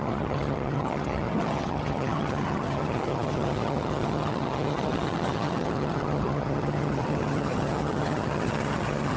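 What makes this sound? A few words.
surf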